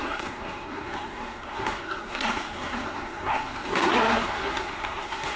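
Optimum 700 slow masticating cold press juicer running, its auger crushing celery sticks fed into the chute. A few clicks, and a louder crunch about three and a half seconds in.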